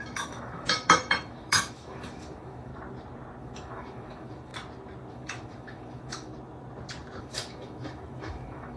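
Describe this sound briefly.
Close-up eating sounds.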